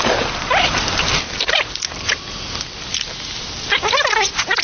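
A dog whining in several high, wavering whines, the longest and loudest about four seconds in.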